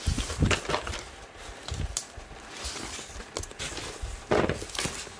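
A taped cardboard box being shifted and pulled out of a large packed shipping carton: cardboard scraping and knocking, with several thumps and the loudest one about four seconds in.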